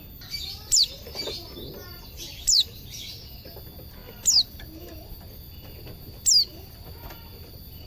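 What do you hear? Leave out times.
White-eye (pleci) calling.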